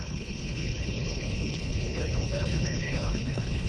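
Steady chorus of night-singing insects with a low rumble beneath it.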